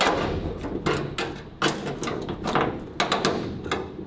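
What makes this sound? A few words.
drill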